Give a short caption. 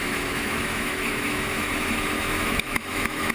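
Rental go-kart engines heard from the kart itself in a rolling race start.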